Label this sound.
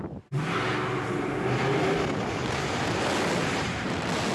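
car engine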